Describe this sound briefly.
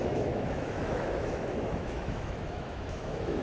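Ocean surf washing over a rock ledge.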